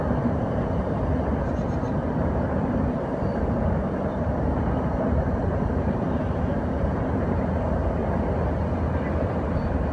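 CSX freight train of empty cars going by out of sight: a steady, low, rumbling noise that keeps on without a break.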